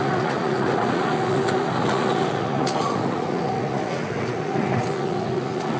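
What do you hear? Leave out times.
Inside the passenger cabin of a JR Central 373 series electric train running at speed: the steady rumble of wheels on rail, with a steady hum running through it and a few faint ticks.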